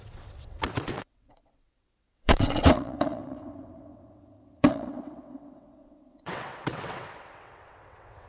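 Shotgun shots in the woods: a handful of sharp reports, the two loudest about two seconds apart near the middle, each trailing off in a long fading echo.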